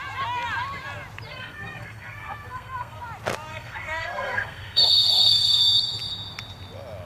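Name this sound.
whistle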